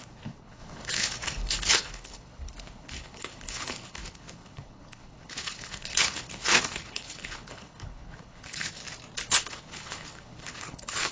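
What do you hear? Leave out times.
Crinkling and rustling of plastic packaging being handled, in short irregular bursts.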